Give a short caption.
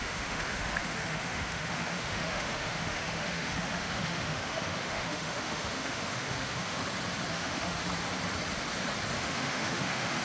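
Rushing creek water, growing steadily louder.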